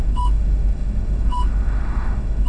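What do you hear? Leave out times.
Bedside patient monitor beeping.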